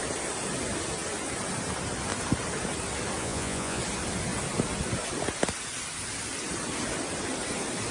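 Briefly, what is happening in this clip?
Flash-flood water rushing down a street in a steady, even rush of water noise, with a few brief knocks.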